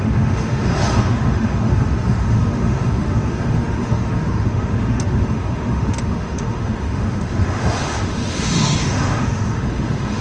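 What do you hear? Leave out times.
Steady low rumble of a car driving along a road, heard from inside the cabin, with the brief whoosh of oncoming vehicles going past several times.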